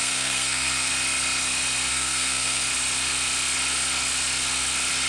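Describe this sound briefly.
Hilti SID 2-A12 12-volt brushless impact driver hammering steadily and without a break as it drives a 4-inch lag screw into a wood block through a socket.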